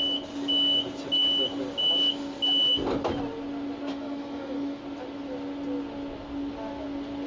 Soundscapes > Urban
Old recording, made probably with phone, during my 2015 January work commute. Part 7: Tricity Train Ride This is the whole ride recording. You can hear the train, commuters chatter and other noises.